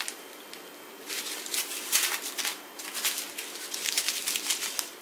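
Small plastic zip-lock bags of square diamond-painting drills being handled and set down. There are a few clicks at first, then two spells of crinkling plastic and tiny drills shifting and rattling inside the bags.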